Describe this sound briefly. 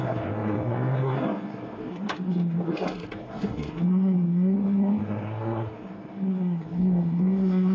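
Jeep engine running as it drives along a rough dirt track.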